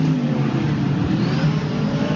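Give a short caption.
Speedway superstock cars racing on a dirt oval: several engines at once, each rising and falling in pitch as the cars lap.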